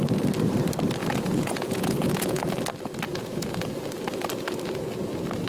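Kite buggy's wide balloon tyres rolling over sand strewn with thousands of shells, crunching and crackling as the shells break under them, over a steady rumble. The rumble eases a little about two and a half seconds in.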